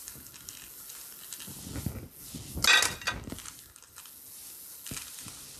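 Instant-ramen seasoning packet handled and shaken over a pot as its powder is poured in, with one short, loud rustle about two and a half seconds in.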